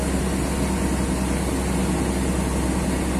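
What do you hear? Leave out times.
Engine boat's motor running steadily under way, an unchanging drone with a low hum, heard from on board.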